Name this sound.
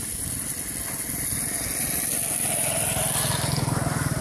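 motor vehicle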